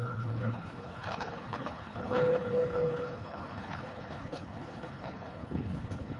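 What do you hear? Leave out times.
Vienna type E2 tram with a c5 trailer passing close by on a curve: steel wheels running on the rails with repeated clicks over the rail joints.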